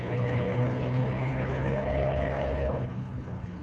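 A steady engine hum, typical of a motor vehicle running, that fades out about three seconds in.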